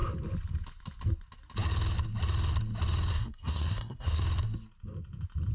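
Heavy, rhythmic panting close to the microphone, about one and a half breaths a second, starting about one and a half seconds in. Before that there are scattered clicks and rustles.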